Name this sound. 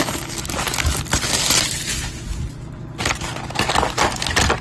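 card pack wrapper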